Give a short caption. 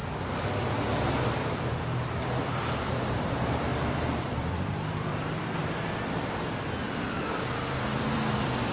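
Emergency vehicle siren wailing.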